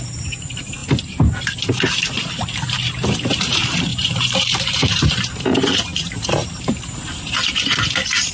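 Water dripping and splashing with scattered knocks and clicks on a small wooden boat while a baited crab line is hauled in, the clicks coming in clusters.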